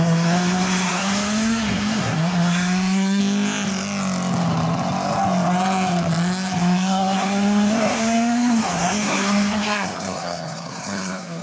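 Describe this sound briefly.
Race car engines at full throttle on a hillclimb course. A hatchback rally car's engine rises and falls in pitch through repeated gear changes.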